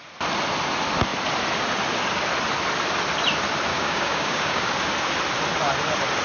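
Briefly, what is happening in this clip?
Small waterfall on a rocky stream, water rushing steadily over boulders into a pool.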